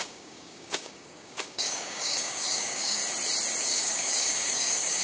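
Three sharp chops of a machete slashing through grass and weeds, then a loud, steady, high-pitched hiss that starts abruptly about one and a half seconds in and cuts off suddenly near the end.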